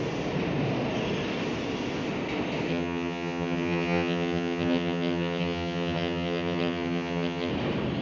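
R179 subway train leaving the station and running into the tunnel: a loud, steady noise of wheels on rail that eases off a little near the end.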